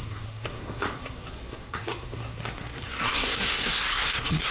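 A person chewing food with the mouth closed: soft mouth clicks at first, then a stretch of crunchy chewing from about three seconds in.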